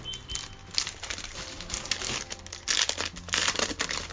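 Crinkling and rustling of wrapping as a notebook is unwrapped and handled, in irregular bursts, loudest about a second in and again around three to four seconds in.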